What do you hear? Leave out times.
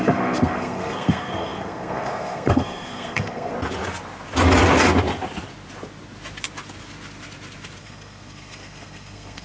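Hand work on a hydraulic pump at a workbench: tools and small metal parts clink, click and knock as they are handled and set down.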